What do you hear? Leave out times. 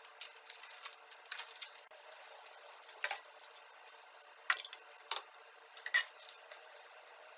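Metal ladle clinking against a steel pot and a metal tray as sweetened milk is scooped and poured over güllaç sheets.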